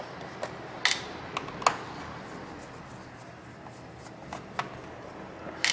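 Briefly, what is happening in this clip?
Scattered small clicks, taps and scrapes of a screwdriver and loose screws being handled while screws come out of a laptop's bottom panel, over a faint steady hum.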